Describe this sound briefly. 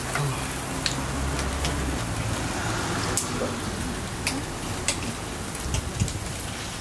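Eel fillets grilling over charcoal: a steady sizzle with scattered sharp crackles and pops.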